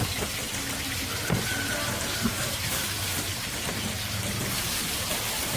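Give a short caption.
Steady hiss of running water from a small stream.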